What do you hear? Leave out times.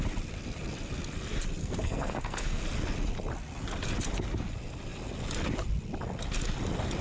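Wind buffeting the microphone of a helmet-mounted action camera on a mountain bike riding down a dirt and gravel trail, with steady tyre noise and scattered knocks and rattles from the bike over bumps.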